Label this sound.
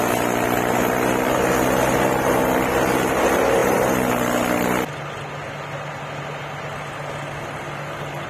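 tractor engine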